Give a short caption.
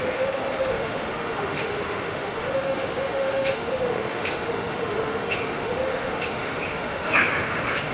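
Birds calling: short, high chirps and ticks repeat all through.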